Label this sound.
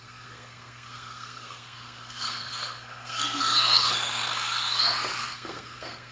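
RC car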